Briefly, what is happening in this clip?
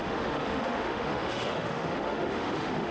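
Kawasaki R142A subway train running into a station: a loud, steady rumble and rattle of wheels on rail.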